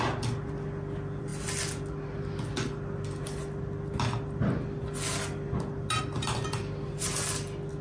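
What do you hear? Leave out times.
Crisp, flaky baked börek rolls being picked off a paper-lined baking tray and set down on a serving plate: scattered light taps, clinks and rustles.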